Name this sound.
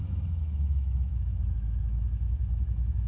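car engine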